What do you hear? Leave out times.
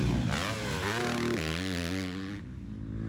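Motocross bike engines revving hard as they ride, the pitch climbing and dropping again and again.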